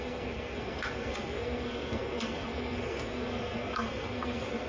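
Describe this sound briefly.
Small screwdriver driving the screws of a Sonoff module's plastic cable-clamp cover: scattered sharp clicks and light ticks of the tool and plastic case, over a steady low background hum.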